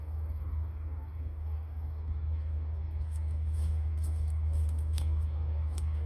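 A steady low rumble, with scattered light clicks and rustles from about two and a half seconds in as a caught catfish is handled in the hand.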